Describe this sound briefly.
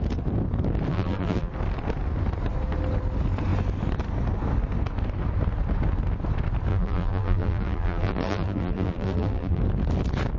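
Wind buffeting the microphone of a camera at the window of a car driving at road speed, over the steady noise of the car and its tyres on the road. The buffeting comes in irregular gusts.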